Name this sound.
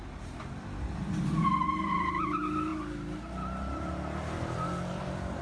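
car engine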